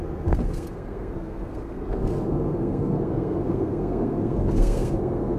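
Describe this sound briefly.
Steady tyre and road noise of a Lexus RX 450h cruising on an expressway, heard inside the cabin.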